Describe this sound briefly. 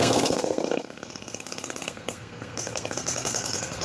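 Cars driving along a road, engines and tyre noise, broken by abrupt edits.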